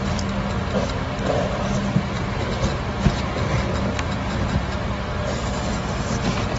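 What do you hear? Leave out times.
Black pen drawing on paper.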